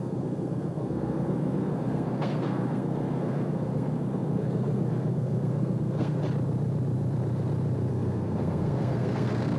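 Hastings diesel-electric multiple unit approaching and passing beneath, its English Electric diesel engine giving a steady low rumble that grows gradually louder as the train draws near.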